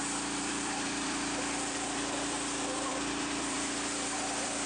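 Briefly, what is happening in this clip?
Pressure washer running steadily, its small engine droning evenly under the hiss of the water jet blasting into soil.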